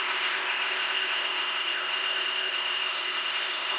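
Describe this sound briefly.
Proxxon MF 70 micro milling machine with a CNC conversion, milling aluminium.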